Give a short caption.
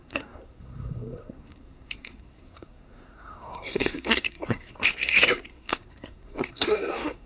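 Close-miked chewing of soft Korean fish cake (eomuk) in spicy broth.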